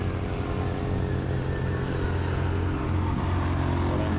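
Yamaha NMAX scooter's single-cylinder engine idling steadily.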